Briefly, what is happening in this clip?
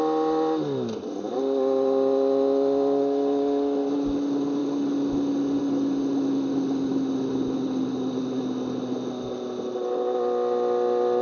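BMW K1200R's inline-four engine and exhaust under way, pulling with its pitch climbing slowly.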